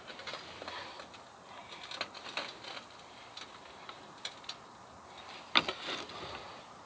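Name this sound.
handling noises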